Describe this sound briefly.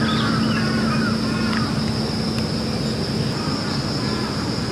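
Steady high-pitched drone of insects, with small birds chirping in short runs of quick notes, over a low steady hum.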